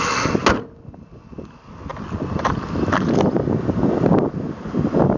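A 2005 Ford Taurus's 3.0-litre six-cylinder engine running steadily, heard with the hood open. About half a second in, a single loud slam, likely the hood being shut; after it the engine is muffled and wind rumbles on the microphone.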